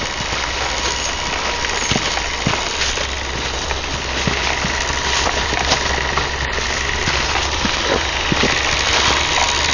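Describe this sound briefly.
Outdoor woodland ambience on location: a steady hiss with scattered light clicks and rustles over a low hum.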